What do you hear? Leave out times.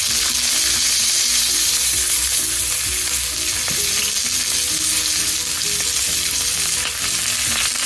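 T-bone steaks and bell peppers sizzling in butter in a cast-iron grill pan, a steady frying hiss, with a few light clicks of metal tongs against the pan as the peppers are turned.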